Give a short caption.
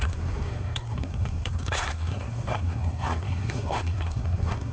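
Loud crunchy chewing of a crisp snack.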